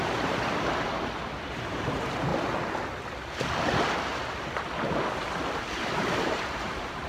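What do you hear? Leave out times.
Small waves washing on the shore of a bay, heard as a steady noise under wind on the phone's microphone.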